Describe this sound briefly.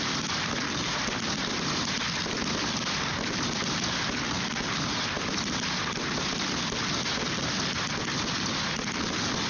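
Large professional fireworks display firing a dense, continuous barrage of overlapping bursts.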